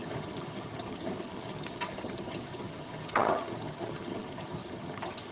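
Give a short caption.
Wood fire crackling in a fireplace.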